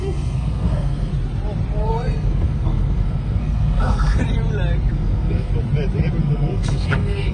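Steady low rumble of a car's road and engine noise heard from inside the cabin while driving, with faint voices now and then.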